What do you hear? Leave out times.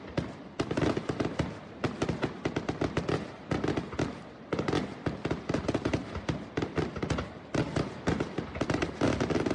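Aerial fireworks display.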